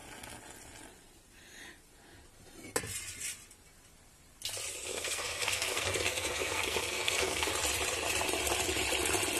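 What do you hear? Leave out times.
Boiled milk poured in a thin stream from a height into a steel pot, splashing and frothing up, as is done to foam and cool it before setting curd.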